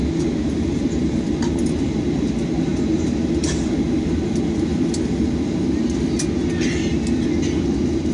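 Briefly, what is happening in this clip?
Cabin noise of a Boeing 737-800 taxiing, its CFM56-7B engines at idle: a loud, steady low hum heard from a window seat over the wing, with a few faint clicks.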